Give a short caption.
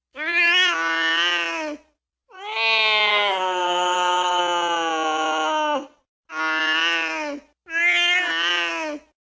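Cats fighting, caterwauling: two long, wavering yowls that dip low in pitch and rise again.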